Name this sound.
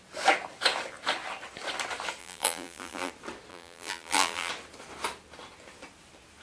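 colored pencils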